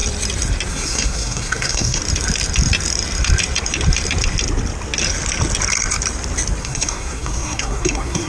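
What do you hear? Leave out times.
Pflueger spinning reel being cranked to retrieve line.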